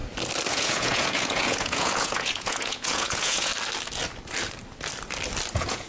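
Large plastic piping bag full of filling crinkling and rustling as it is handled and twisted shut: dense crinkling for about three seconds, then scattered crackles.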